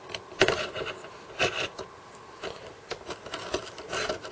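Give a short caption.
Hands turning a carbon fiber delta arm so that its ball joint threads onto an M3 bolt: rubbing and many small scattered clicks of parts being handled.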